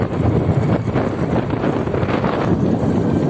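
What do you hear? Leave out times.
Steady rush of wind and road noise recorded from a moving vehicle, with frequent irregular buffeting on the microphone.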